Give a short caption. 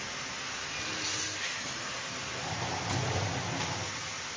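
Vertical form-fill-seal pouch packing machine running with a steady hiss.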